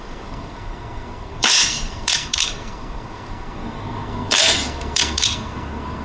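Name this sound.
air pistol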